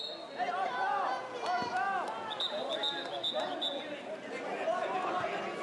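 Voices of spectators and players shouting and calling over one another at a water polo game. Short high whistle blasts cut through: one brief blast at the start, then a quick run of several about two to three and a half seconds in.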